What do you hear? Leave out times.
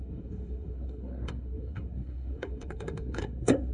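Sharp plastic clicks and snaps as the side indicator lamp unit and its W5W bulb are handled.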